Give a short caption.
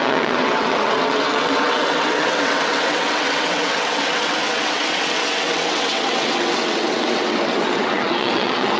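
A field of NASCAR race cars running together at speed, many V8 engines with their notes bending up and down.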